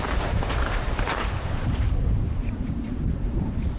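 Wind buffeting the microphone as a low rumble, with irregular crunching steps on the trail. It fades down near the end.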